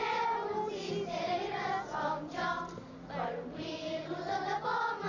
Manlleu, España - Caramelles
Les caramelles són unes cançons i balls populars que es canten per Pasqua o Pasqua Florida. Les caramelles tenien, tradicionalment, temàtica religiosa: cantaven la joia de la resurrecció de Crist, però en els últims temps han incorporat cançons de to festiu i, també, d'aire satíric sobre qüestions locals. Flix, La Seu d'Urgell, Sant Julià de Vilatorta, Súria, Callús, Mataró i Cardona, són les poblacions amb més tradició. A Sant Julià de Vilatorta els caramellaires canten els Goigs del Roser, i porten una vestimenta de gala pròpia de l'antiga ruralia catalana: barret de copalta, capa negra amb valona sobreposada, bordó, i llaç català de color morat. A Súria s'hi celebra l'aplec de Caramelles més nombrós, que reuneix vuit colles i mig miler de cantaires.
17 April, 11:28